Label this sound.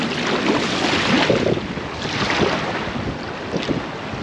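waves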